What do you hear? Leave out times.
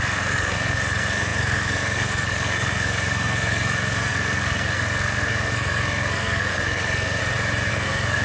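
Engine-driven pressure washer running steadily, with a low hum and a steady high whine, its lance spraying water inside a plastic wheelie bin.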